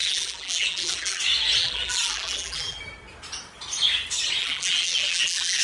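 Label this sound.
budgie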